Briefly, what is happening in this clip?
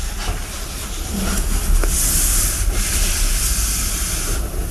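Hands turning a page of a hardcover comic album and sliding over the paper: soft papery rustling in several swells, with a couple of light knocks.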